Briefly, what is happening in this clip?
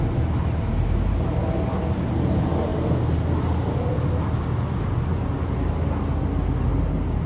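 Steady street traffic noise with a low rumble of passing and idling cars.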